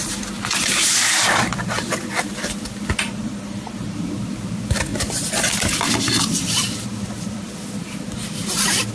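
Clear plastic packaging rustling and crinkling as foam squishies in their bags and on their cardboard cards are handled, with a few light clicks and taps. The loudest rustle comes about half a second in, with shorter ones around the middle and near the end.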